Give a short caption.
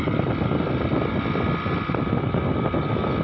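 Motor vehicle on the move, heard from on board.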